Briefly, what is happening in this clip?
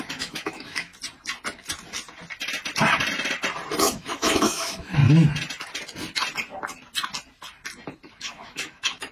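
Close-up eating sounds: a man chewing, lip-smacking and slurping pieces of roast sheep meat dipped in chili sauce, with loud breaths through the mouth, in an irregular stream of wet clicks.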